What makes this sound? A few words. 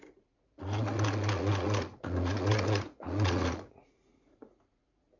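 sewing machine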